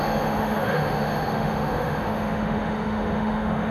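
Freight train running away into the distance: a steady low rumble with a low hum, and a faint high whine that dies away about halfway through.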